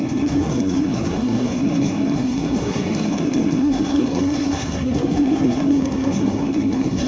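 Raw, lo-fi goregrind: a heavily distorted guitar riff and drums in a dense wall of noise, loud throughout, with the riff's low pitched note dipping and returning about every second and a half.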